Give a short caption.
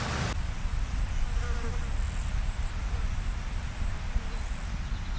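Insects chirping in rapid, repeated high-pitched pulses over a steady low rumble.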